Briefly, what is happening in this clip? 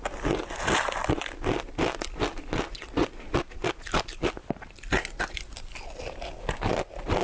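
Close-up chewing of shaved ice coated in purple sweet potato powder.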